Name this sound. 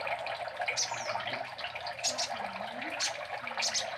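sunbird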